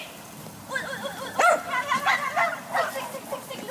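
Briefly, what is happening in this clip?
Small terrier yapping and yipping in a string of short, excited barks.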